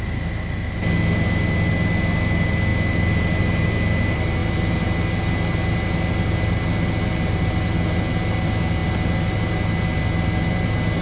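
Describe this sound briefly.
Steady helicopter engine and rotor noise with a constant high whine over a deep hum.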